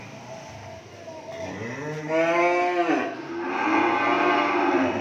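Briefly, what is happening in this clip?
Cattle mooing.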